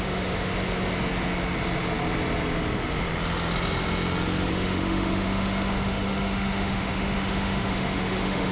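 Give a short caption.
Motorcycle engine running on the move, its pitch rising and falling again and again with throttle and gear changes, over steady wind noise on the microphone.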